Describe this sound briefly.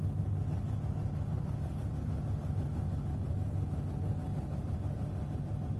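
A boat's engine running steadily with a constant low drone, under an even rushing hiss.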